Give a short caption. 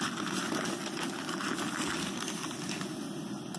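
A large pot of broth at a boil, bubbling and crackling as dry rice is poured in, over a steady low rushing.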